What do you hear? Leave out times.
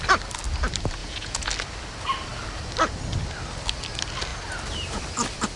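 Crested black macaque chewing a large atlas beetle: irregular crunches and cracks as the beetle's hard shell breaks between its teeth.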